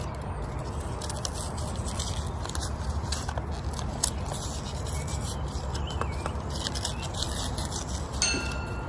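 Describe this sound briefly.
Thin plastic bag crinkling and crackling in irregular small bursts as fingers work it open, over a steady low rumble.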